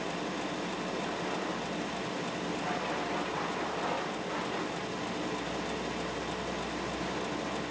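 Large vertical band saw running: a steady whirring hiss from the moving blade and its wheels, swelling slightly for a moment near the middle.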